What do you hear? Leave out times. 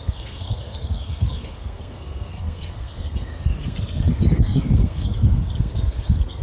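Songbirds singing continuously.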